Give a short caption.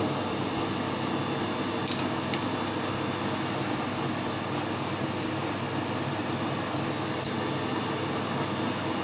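Metal lathe running slowly at about 60 RPM while a hand reamer in the tailstock drill chuck cuts through an oiled bore.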